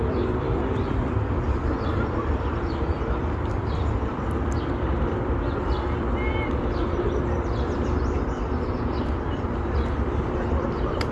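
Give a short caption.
Outdoor ambience.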